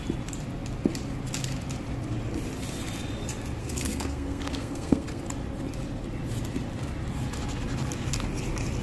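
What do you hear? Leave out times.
Plastic craft wires rubbing and clicking against each other as fingers tie a knot at a crossing in the woven plastic-wire work: faint, scattered ticks and light rustling.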